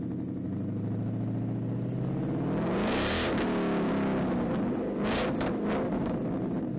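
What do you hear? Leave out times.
Supercharged 5.0 Coyote V8 of a Roush JackHammer Mustang at its quad-tip dual exhaust.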